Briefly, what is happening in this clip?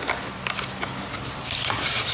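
Screwdriver loosening screws on a trimmer's plastic air cleaner housing: faint scattered clicks and ticks of metal on screw heads.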